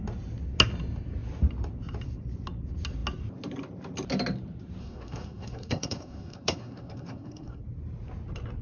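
Scattered sharp metal clicks and clinks of locking pliers gripping and working steel cylinder studs out of an engine case, with the case and tools handled on a wooden bench. The sharpest clicks come about half a second in and again about two-thirds of the way through.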